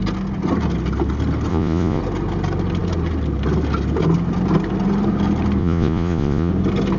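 Off-road vehicle engine running steadily, heard from inside the cabin, with scattered clicks and knocks as it moves over a rutted mud track.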